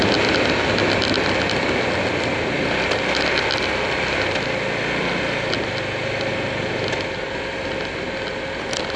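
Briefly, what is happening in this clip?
Buell 1125R motorcycle with its V-twin engine running under wind rush while riding, the whole sound slowly fading as the bike slows.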